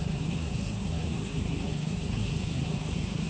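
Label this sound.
pressure washer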